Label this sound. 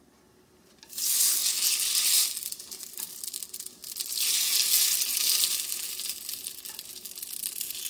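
frying food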